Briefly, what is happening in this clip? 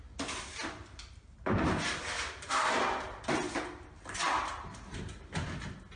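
Wide filler knife spreading and smoothing filler across a wall in repeated scraping strokes, with a few sharp knocks between strokes.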